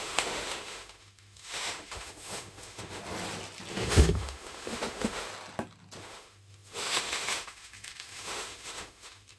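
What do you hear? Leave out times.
A cardboard box being opened and unpacked: packing tape tearing, cardboard flaps and a loose cardboard sheet handled, and bubble wrap crinkling.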